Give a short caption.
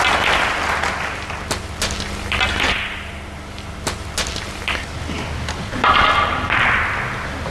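Snooker balls clicking: sharp single and double knocks at uneven intervals, some with a short ring, about a dozen strikes in all.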